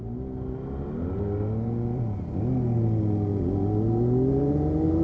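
Yamaha R15's single-cylinder engine accelerating hard from a junction, its pitch rising and dropping back at two upshifts, about two and three and a half seconds in, with wind and road noise over the helmet camera.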